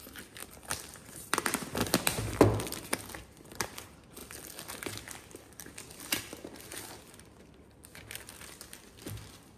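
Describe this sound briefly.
Clear plastic shrink-wrap being torn and peeled off a cardboard box, crinkling and crackling. A few sharp isolated crackles come first.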